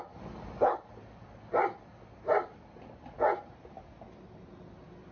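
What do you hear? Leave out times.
A dog barking: six single barks.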